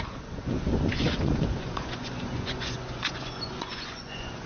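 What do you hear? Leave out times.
Tennis balls struck by rackets and bouncing on a hard court during a baseline rally.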